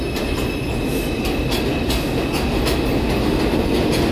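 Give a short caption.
R142 subway train running on the elevated steel structure.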